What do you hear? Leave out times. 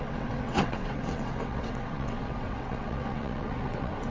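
Knife slicing fish fillet on a plastic cutting board.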